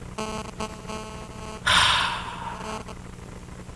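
A man's breathy sigh into a close studio microphone about two seconds in, fading out within a second, over a faint steady electrical buzz.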